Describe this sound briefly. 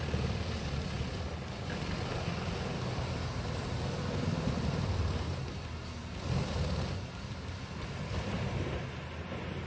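Vermeer HG6800TX tracked horizontal grinder running under load, its engine droning steadily while logs are fed into the grinding drum.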